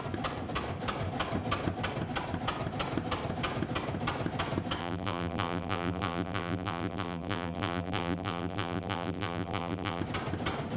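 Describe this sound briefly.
A power hammer pounds a red-hot steel bar in rapid, steady blows.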